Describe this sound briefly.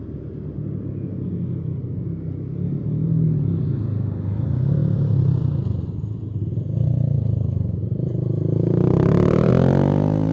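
Motorcycle engine running while riding along a street.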